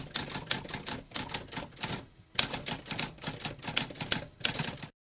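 Typewriter keys clacking in quick, uneven strokes, with a brief pause about two seconds in. The typing stops about four and a half seconds in.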